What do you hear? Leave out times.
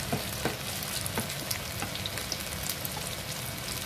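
Vegetable fritters (bakwan) frying in hot oil in an aluminium wok.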